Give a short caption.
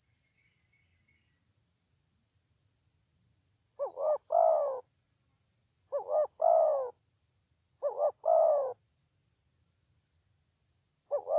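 Spotted dove cooing.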